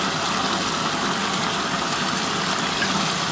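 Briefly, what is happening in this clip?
Water swirling and rushing steadily down a whirlpool's drain hole.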